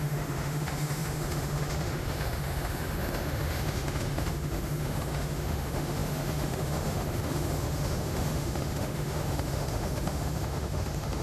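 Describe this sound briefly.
Towboat engine accelerating hard.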